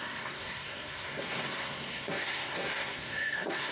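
Chicken gizzards and chicken frying in a metal wok, their sauce cooked down nearly dry, with a steady sizzle. From about a second in, a wooden spatula stirs them in a run of quick scraping strokes against the wok.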